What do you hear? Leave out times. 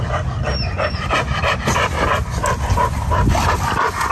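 XL American Bully puppies and an adult dog play-fighting: scuffling and panting.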